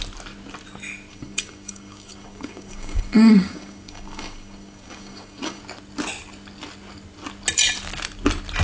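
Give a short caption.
Close-miked chewing and biting of crispy fried chicken chunks and crinkle-cut fries, with many small crunches and mouth clicks.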